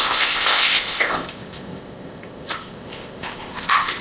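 Rustling and handling of a snack package as it is opened, then a few faint clicks and taps.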